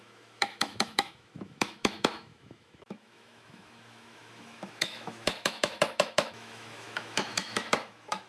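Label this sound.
workshop tools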